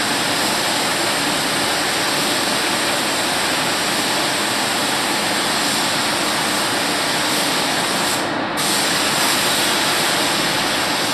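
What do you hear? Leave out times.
Gravity-feed paint spray gun hissing as compressed air atomises paint in long passes.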